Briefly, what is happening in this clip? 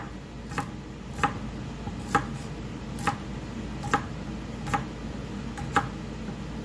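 Kitchen knife chopping green beans on a wooden cutting board.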